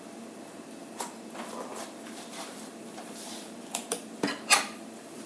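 A metal teaspoon and kitchen utensils clinking and knocking against a plastic bowl and the countertop: a few scattered light knocks, the loudest just before four and a half seconds in.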